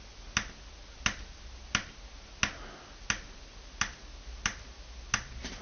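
Steady, evenly spaced clicks at about 88 beats a minute, a slow tempo being tapped out.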